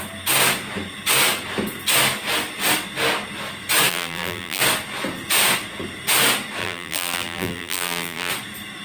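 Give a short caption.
Raw rice being winnowed in a plastic winnowing tray: the grains swish across the tray with each toss.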